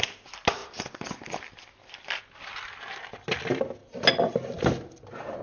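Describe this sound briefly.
Plastic and glass storage jars being handled on a kitchen shelf: a run of small knocks and clicks as containers are set down and moved.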